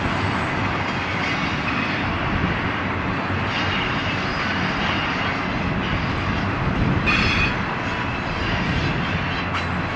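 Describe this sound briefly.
Double-stack intermodal freight cars rolling past on steel wheels and rails, a steady noise of the running train with a few knocks.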